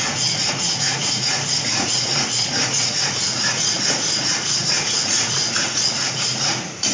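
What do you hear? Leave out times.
A spatula stirs and scrapes thick masala gravy around a kadai with many small rapid scrapes, over a steady frying sizzle.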